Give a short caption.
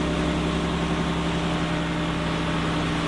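Steady hum of running fire-engine motors and pumps at a large fire.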